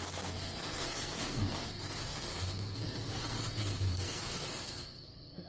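Packaging rustling as fursuit paws are unwrapped and handled, with scattered small clicks and scrapes. It quietens sharply about four and a half seconds in.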